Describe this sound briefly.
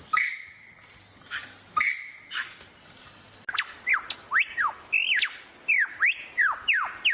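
Superb lyrebird singing.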